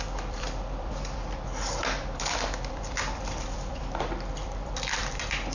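Plastic cling wrap crinkling and crackling as it is stretched over a glass baking dish and pressed down at the edges, in a string of short crackles, the loudest about two and five seconds in.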